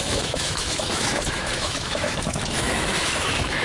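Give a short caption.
Water splashing and pouring as a dripping keepnet full of bream is emptied into a plastic bucket, with many wet slaps of fish against each other, the net and the bucket.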